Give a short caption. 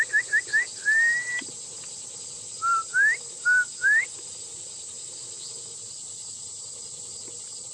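Shepherd's whistle blown as sheepdog herding commands: two long falling notes.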